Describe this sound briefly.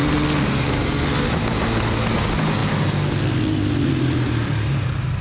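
Supermoto motorcycle engine heard from on board, revving up hard and dropping off again over and over as the bike accelerates out of corners and shuts off for the next.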